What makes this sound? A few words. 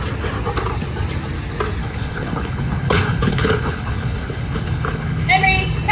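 ball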